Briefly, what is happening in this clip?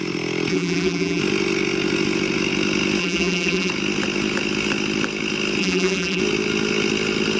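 Stihl MS 440 two-stroke chainsaw running at full throttle in an Alaskan chainsaw mill, ripping lengthwise through a southern yellow pine log. The engine note holds steady, dipping in pitch and recovering a couple of times as the chain takes load.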